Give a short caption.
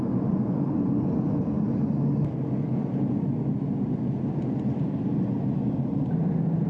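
Car engine and road noise heard from inside the cabin.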